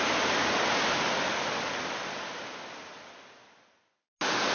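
Mountain stream rushing steadily over rocks; the rush fades out over about two seconds, drops to silence for a moment, then cuts back in suddenly about four seconds in.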